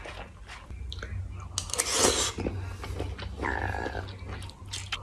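Close-miked chewing and mouth sounds of a person eating, irregular and wet, with a louder noisy stretch about one and a half seconds in.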